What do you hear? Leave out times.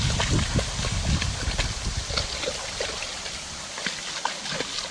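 A dog wading through shallow water, its legs splashing in quick, irregular steps.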